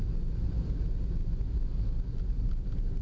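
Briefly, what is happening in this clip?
Car driving at town speed: a steady low rumble of road and engine noise.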